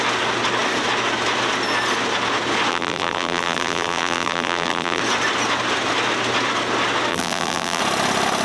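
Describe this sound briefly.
Auto body shop machinery running steadily, a rattling rumble over a low hum.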